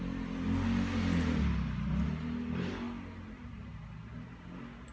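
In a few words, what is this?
computer keyboard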